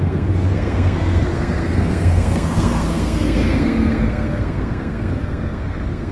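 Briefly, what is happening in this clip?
Gusty wind buffeting the microphone with a deep rumble and a hiss.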